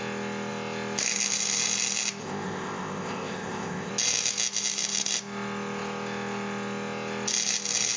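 Stick (arc) welder crackling and sputtering in three bursts of about a second each, tack-welding a steel rod onto a steel socket. A steady electrical hum runs underneath, and a couple of sharp clicks come near the end.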